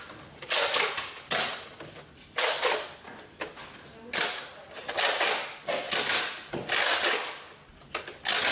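Nerf foam-dart blasters being cocked and fired: a string of sharp plastic clacks at uneven intervals, several in quick pairs.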